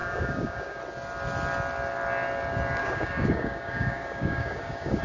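Kite flutes on kites flying in strong wind, sounding a steady drone of several overlapping pitches held together like a chord. Gusts of wind rumble on the microphone underneath.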